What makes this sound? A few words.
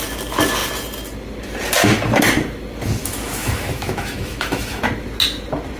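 cereal pouring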